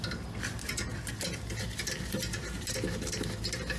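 Ratchet wrench clicking faintly in short irregular runs, several clicks a second, as a loosened caliper guide bolt on a rear brake caliper is backed out.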